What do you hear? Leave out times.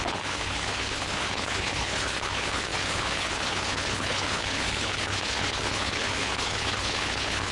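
Steady hiss and faint crackle of an old film soundtrack over a low hum.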